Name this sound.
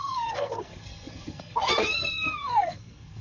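kitten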